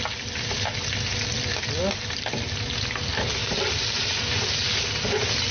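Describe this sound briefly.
Ginger sizzling as it is sautéed in rendered beef fat.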